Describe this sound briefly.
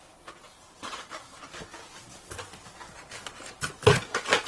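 Carded Hot Wheels cars being handled: their plastic blisters and cardboard backing cards tap, click and rustle against each other.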